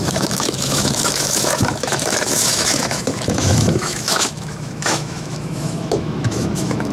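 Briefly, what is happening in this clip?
Clear plastic wrapping crinkling and crackling as it is pulled off a round metal card tin, with sharp clicks and taps from handling the tin.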